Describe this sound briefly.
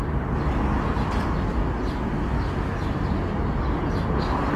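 Outdoor trackside ambience: birds chirping in short repeated notes over a steady low rumble.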